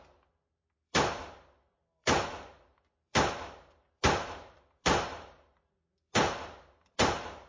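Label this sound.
pistol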